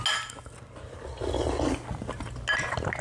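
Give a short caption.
Close-miked eating: chewing and sipping soup broth.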